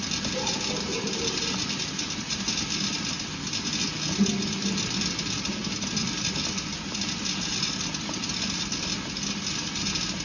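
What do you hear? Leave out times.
Rotary spin feeder running, with a dense, continuous metallic clicking and rattling of steel pins circulating in the stainless bowl and feeding out along the track.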